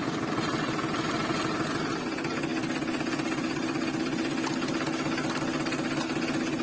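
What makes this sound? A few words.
engine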